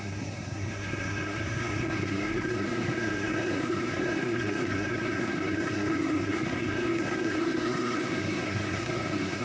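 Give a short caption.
Daewoo DWD-FT1013 front-loading washing machine in its 1000 rpm spin, with a steady low hum from the drum and motor.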